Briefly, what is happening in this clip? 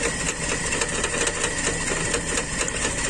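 Toyota Kijang carbureted four-cylinder engine idling rough with a misfire on cylinder number one, with a fast, even ticking over the running. The owner traces the incomplete combustion to a broken vacuum hose on the intake manifold.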